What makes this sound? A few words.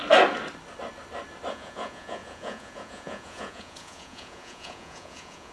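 dog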